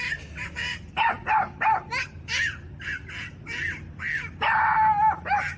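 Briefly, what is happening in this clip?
Boston terrier barking in short, high-pitched yaps, repeated in quick clusters with brief pauses between them.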